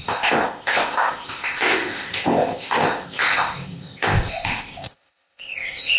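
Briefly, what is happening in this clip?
Table tennis ball clicking off a rubber-faced paddle and bouncing on the table, shot after shot, as balls are served one after another in multi-ball practice.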